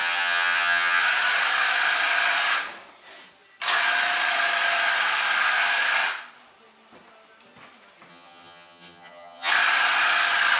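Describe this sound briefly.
Graco TrueCoat Pro II handheld electric airless paint sprayer running while spraying, a loud steady buzz with hiss.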